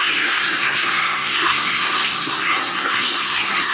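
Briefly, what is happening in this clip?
A troop of baboons calling all at once: many overlapping short, high screams and barks, with no break.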